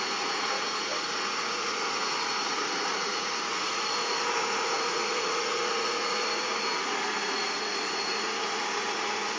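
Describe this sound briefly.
Vacuum cleaner running steadily, a constant motor noise with a high whine.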